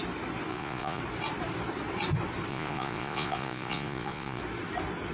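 Light, irregular ticks of a stylus tapping and sliding on a writing tablet as a word is handwritten. There is one duller, louder low thump about two seconds in.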